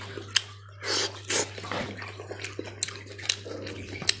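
A knife cutting into a large cooked joint of meat on a wooden board, its blade clicking against the board several times, with two short rustling bursts about a second in.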